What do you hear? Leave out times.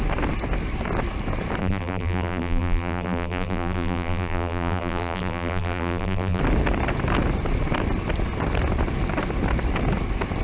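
Wind buffeting the microphone of a bicycle-mounted camera on a road bike ridden at speed. It makes a loud, steady low rumble, with frequent small clicks and knocks throughout.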